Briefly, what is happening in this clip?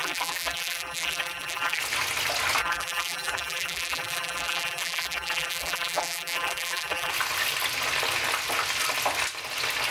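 Karaage (marinated chicken pieces) deep-frying in a deep pan of oil on a gas burner: a steady, dense crackling sizzle as the oil foams up around the chicken.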